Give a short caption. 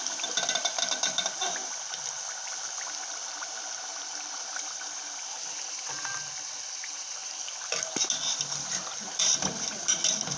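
Banana slices deep-frying in hot oil in an aluminium pot: a steady sizzle with bursts of crackling at times.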